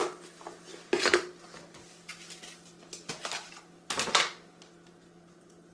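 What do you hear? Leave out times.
Plastic food containers and a snap-on lid being handled on a counter.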